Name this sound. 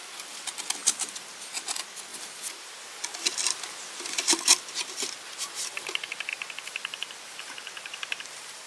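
puppy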